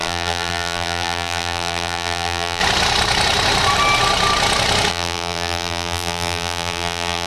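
Diesel engine of a MAN truck-trial truck running steadily at low revs as the truck crawls through the section. It eases off a little around the middle and picks up again near the end.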